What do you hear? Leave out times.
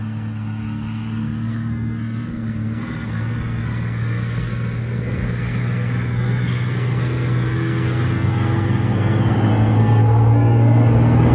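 Bedford expedition truck's diesel engine running steadily as the truck approaches on a dirt road, growing louder throughout.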